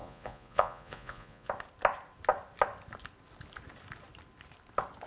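A spoon stirring thick quark dough in a stainless steel mixing bowl, with irregular knocks and scrapes of the spoon against the metal, a dozen or so, thinning out after about three seconds.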